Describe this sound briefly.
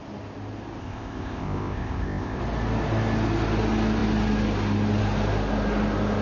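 Sotetsu hybrid city bus driving past at close range.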